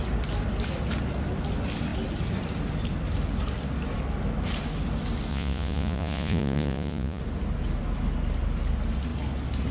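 Water splashing and running over a whole yellowfin tuna and the wet floor as it is rinsed, over a steady low rumble. A single dull thump about six and a half seconds in.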